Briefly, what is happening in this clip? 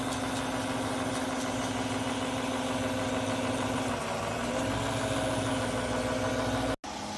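McElroy Talon 2000 butt fusion machine running, a steady engine drone with a constant hum.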